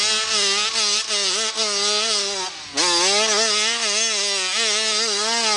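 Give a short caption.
Dirt bike engine revving hard as the bike climbs a steep loose hill, its note wavering up and down as the rear wheel digs and spins.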